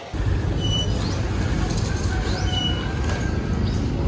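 Outdoor ambience: a steady low rumble with a bird's short, high chirps, heard twice.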